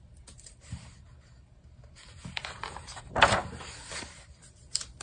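A page of a coloring book being turned: soft paper rustling with a few light taps, and one louder swish of the page about three and a half seconds in.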